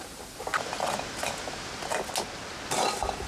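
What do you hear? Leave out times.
Jackfruit seeds rattling and scraping as they are stirred with a wooden spoon in a metal pan while they roast, a dense run of clicks and clinks.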